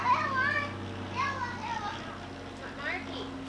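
Children's high-pitched voices calling out and chattering in a few short bursts, with no clear words, over a steady low hum.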